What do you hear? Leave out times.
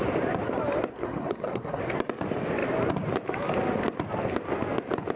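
Fireworks display.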